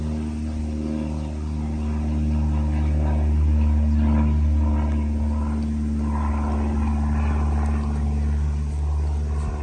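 A steady low mechanical drone, like an engine running at constant speed, holding one pitch; a few sharp knocks near the end.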